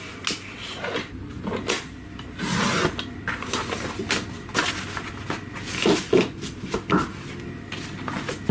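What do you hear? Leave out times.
Watercolor paper being handled and cut on a paper trimmer: irregular clicks and taps, with a few short swishing slices.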